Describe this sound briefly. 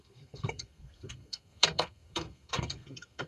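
Tiny M12b 2.6 cc water-cooled four-stroke model gas engine being flicked over by hand without starting: irregular clicks and knocks as the flywheel is spun against compression.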